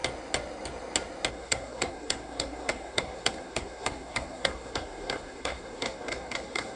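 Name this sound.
hammer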